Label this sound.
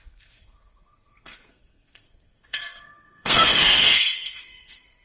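clatter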